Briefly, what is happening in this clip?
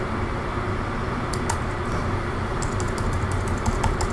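Scattered computer keyboard and mouse clicks, irregular and light.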